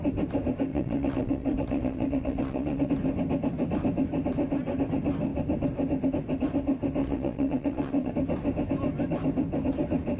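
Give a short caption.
Narrow-gauge steam locomotive, a small 0-4-2 saddle tank, running steadily along the line as heard from its footplate: a continuous mix of fast working noise and wheels on the rails, even in level throughout.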